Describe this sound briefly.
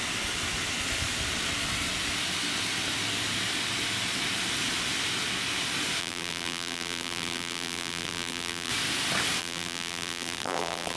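Zuckerstock ground fountain firework spraying sparks with a steady hiss.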